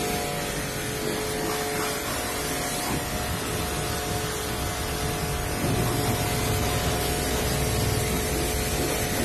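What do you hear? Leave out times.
Pressure washer spraying water onto a car's body panels.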